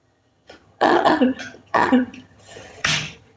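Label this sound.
cough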